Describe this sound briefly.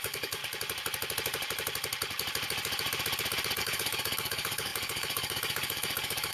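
Single-cylinder 1944 J.A.P. Model 3 stationary engine running steadily after its first start following restoration, its exhaust firing in a rapid, even beat that briefly dips a couple of times; it runs rough, not particularly well, with its tuning not yet sorted.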